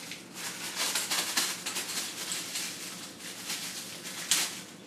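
Plastic packaging wrap crinkling and rustling in a run of short crackles as it is pulled off a metal floor-lamp pole, with one sharper, louder crackle about four and a half seconds in.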